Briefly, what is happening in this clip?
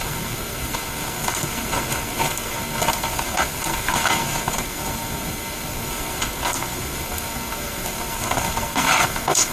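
Cardstock being handled and folded by hand: scattered light taps, crinkles and rustles of stiff paper, coming in small clusters with quiet stretches between.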